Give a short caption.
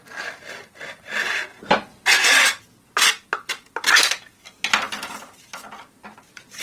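3D-printed plastic blastgate being handled and pulled apart by hand: an irregular run of clicks, knocks and short scrapes of the plastic housing and disc.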